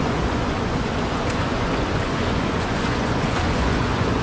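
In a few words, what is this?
rapids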